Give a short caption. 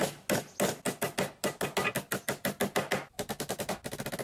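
Claw hammer driving nails into cedar boards.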